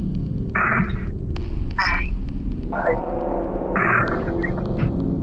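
Four short, indistinct voice-like utterances about a second apart, over a steady low electrical hum; they are presented as an EVP, an alleged spirit voice caught on the recording.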